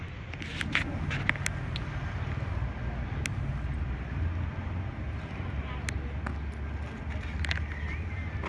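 A vehicle engine running with a steady low rumble, with several sharp knocks scattered through it.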